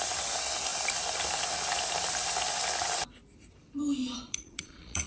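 Liquid bubbling hard in a steel pot, a steady fizzing hiss that cuts off suddenly about two and a half seconds in. A few light clicks and taps follow near the end.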